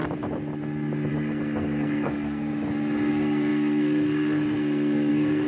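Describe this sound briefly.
Small fishing boat's outboard motor running at a steady speed, heard from on board with wind and water noise.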